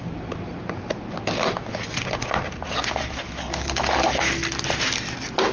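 A small cardboard trading-card box being opened by hand and hockey cards slid out and handled: a few sharp clicks and taps, with stretches of crinkling.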